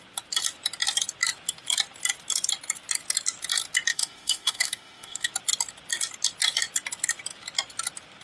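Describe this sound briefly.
Raindrops striking a hard surface close by.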